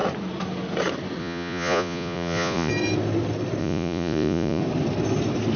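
A steel shovel scrapes into a pile of gravel and cement mix in four sharp strokes over the first three seconds. After that a thin stream of water runs steadily into a hollow in the mix.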